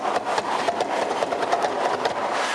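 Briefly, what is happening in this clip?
Traditional drums beaten fast and densely as dance accompaniment, with a steady held tone running through the rattle of strokes.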